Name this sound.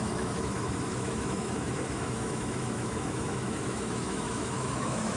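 boat engine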